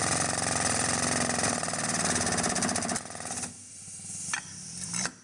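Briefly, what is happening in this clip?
Air-hydraulic pump running with a loud, fast, even chatter as it pressurises the hydraulic cylinder that pulls the mandrel through the hose fitting.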